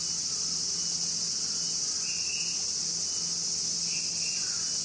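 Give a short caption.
Summer cicada chorus: a steady, high-pitched shrill drone that doesn't let up.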